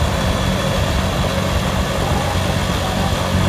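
Engine of a road vehicle running steadily while driving along a paved road, with wind rushing over the microphone.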